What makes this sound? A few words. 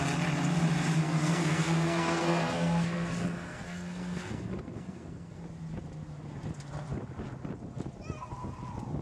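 race car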